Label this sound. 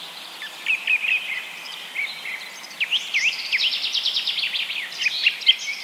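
songbird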